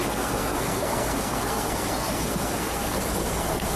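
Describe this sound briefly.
Steady rushing hiss of outdoor ambience.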